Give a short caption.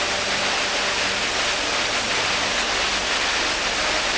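Steady, loud rush of a waterfall, water tumbling in a white-water cascade.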